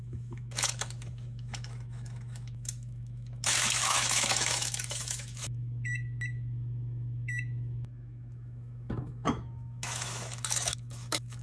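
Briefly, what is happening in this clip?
Kitchen food-prep handling: parchment paper crinkling in several stretches, with light clinks and taps of a spoon and a plastic food container.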